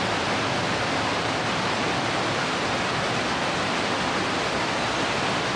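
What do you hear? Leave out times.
Torrential tropical downpour.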